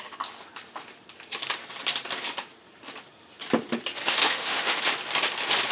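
Plastic chip bag crinkling and rustling as it is handled, on and off, with one sharp knock about three and a half seconds in.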